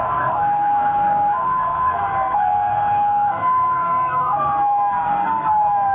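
Several police vehicle sirens sounding together as a convoy drives past: a two-tone hi-lo siren switching pitch about once a second, a fast yelp of about four rising sweeps a second, and a slower wail that rises and then falls past the middle.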